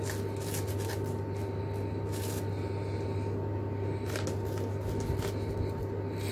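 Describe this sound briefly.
Knife cutting through crisp baked kunafa pastry, giving a scattered run of dry crackling crunches over a steady low hum.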